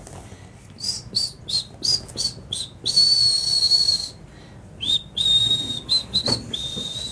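High whistled chirps, first a quick run of six short ones, then a longer held note about three seconds in, then a few more short and held notes, whistled to catch a puppy's attention. A low thump of handling comes at the very start.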